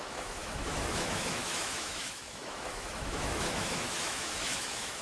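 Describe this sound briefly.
Wind rushing and buffeting against the microphone, starting abruptly and swelling and easing in gusts.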